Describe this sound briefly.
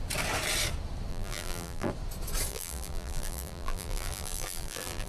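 A ceramic dinner plate being turned by hand on a countertop, with a few short scrapes and clinks, over a low steady hum.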